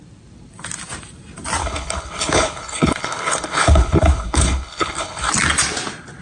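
Plastic card-sleeve pages and the cover of a ring binder rustling and flapping as they are handled and turned, with a sharp click about two and a half seconds in and a few dull thumps near the middle.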